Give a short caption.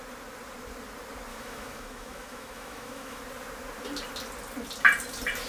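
A low buzzing drone with steady held tones that slowly swells louder.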